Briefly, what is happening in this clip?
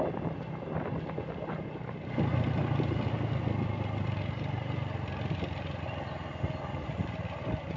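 Motor vehicle engine running while travelling on a road.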